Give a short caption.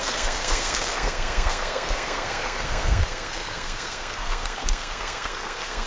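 Creek water rushing steadily over rocks.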